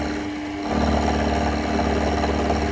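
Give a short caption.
A workshop machine's motor running with a steady hum.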